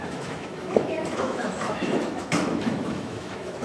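Several people getting up from their chairs in a large hall: chairs knocking and scraping, with shuffling and rustling. Two sharper knocks stand out, about a second in and about two and a half seconds in.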